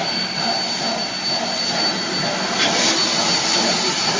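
Steam locomotive No. 481, a narrow-gauge K-36 Mikado, moving slowly with a steady hiss of steam, with a thin, steady high tone running through it.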